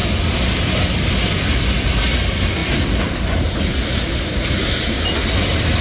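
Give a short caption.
Tank cars and covered hoppers of a mixed freight train rolling past close by: a steady heavy rumble of steel wheels on rail, with clicking over the rail joints.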